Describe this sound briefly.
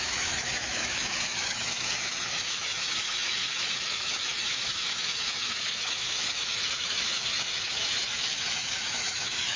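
Water gushing under pressure from a sprinkler system's test discharge outlet and splashing onto a concrete floor: a steady, even hiss that does not change. This is the test flow of a sprinkler inspection.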